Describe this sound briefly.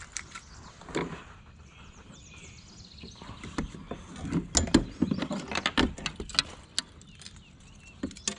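Irregular knocks, taps and clicks on a plastic kayak: a just-landed smallmouth bass and fishing gear being handled on the deck while the hook is worked out with pliers.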